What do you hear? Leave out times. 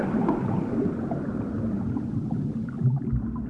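Underwater ambience: a dense rushing wash over a low rumble.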